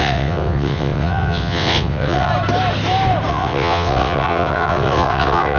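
Spectators' voices talking and calling out at a fight, with a few sharp knocks, over a steady low hum that stops near the end.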